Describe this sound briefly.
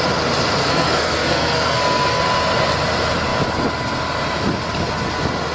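Case IH MX210 Magnum tractor's six-cylinder diesel engine running steadily as the tractor drives around.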